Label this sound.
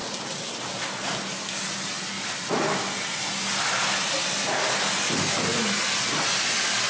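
smoke grenade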